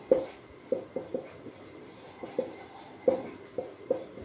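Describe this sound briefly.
Marker pen writing: a series of faint, short squeaks, one with each pen stroke.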